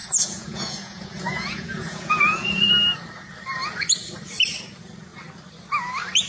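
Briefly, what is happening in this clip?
Young long-tailed macaque giving repeated short, whimpering distress cries that rise and fall in pitch.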